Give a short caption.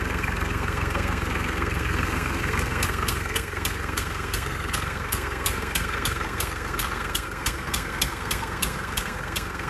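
Diesel tractor engines running under load, two tractors chained together in a tug-of-war.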